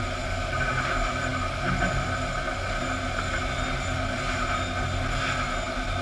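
Steady, continuous din of a sawmill's fence-board production line: chain conveyors and transfer decks running, with a constant machinery hum.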